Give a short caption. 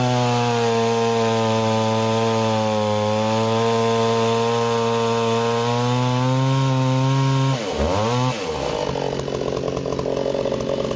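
1970s Alpina 90cc two-stroke chainsaw idling.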